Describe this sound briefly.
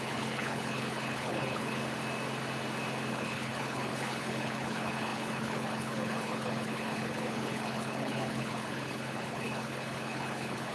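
Heavy rain falling steadily onto a pond, over a steady low mechanical hum.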